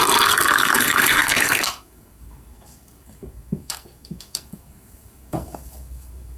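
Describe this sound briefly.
Small plastic toy cookware, a plastic spoon and plastic toy vegetables clicking and clattering in short bursts.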